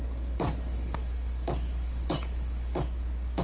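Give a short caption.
Four-pound hammer striking a notched bar of 5160 spring steel held in a swage block.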